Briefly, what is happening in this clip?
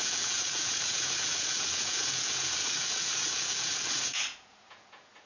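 Small battery-powered DC motor driving a lantern-wheel gear train and plastic fan blades, running with a steady high whir and mechanical clatter.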